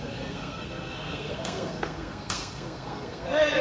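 Sepak takraw ball being kicked: two sharp smacks about half a second apart, about two seconds in, over steady crowd chatter, with a louder shout near the end.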